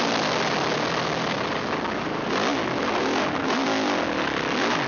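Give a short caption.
Yamaha YZ450F single-cylinder four-stroke motocross engine under hard riding, heard from the rider's helmet camera. It revs up and drops back over and over as the throttle is worked and gears are changed, over a constant rushing noise.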